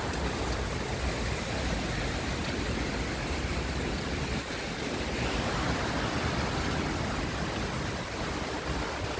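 Steady rushing of rain in a thunderstorm, with wind buffeting the microphone.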